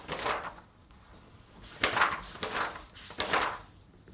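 Pages of a spiral-bound paper book being turned, three rustling swishes of paper.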